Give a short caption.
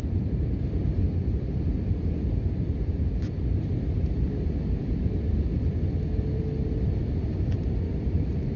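Steady low rumble inside the cabin of an Airbus A320-family jet airliner in flight, from its engines and airflow, with a faint hum that comes and goes.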